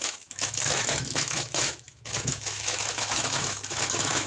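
Clear plastic bag of diamond painting drill baggies crinkling as it is handled and moved about, with a brief pause about two seconds in.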